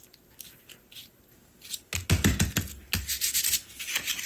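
Hands pressing and rubbing a paper journal card flat on a cutting mat, smoothing down a freshly glued stamp. Faint taps at first, then about halfway a cluster of soft thumps and papery rubbing strokes, easing off to lighter rubbing.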